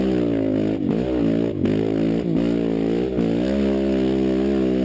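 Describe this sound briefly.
Dirt bike engine running loud and close.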